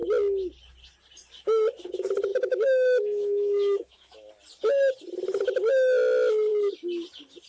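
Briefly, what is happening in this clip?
A dove cooing in repeated phrases.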